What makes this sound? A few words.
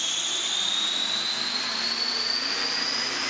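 RC helicopter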